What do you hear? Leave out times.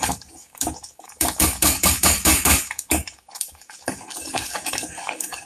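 Steel spoon stirring thick moong dal and jaggery in an aluminium pressure cooker, scraping and knocking against the pot walls and bottom.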